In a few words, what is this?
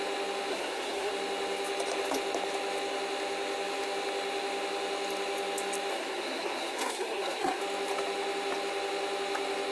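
angle grinder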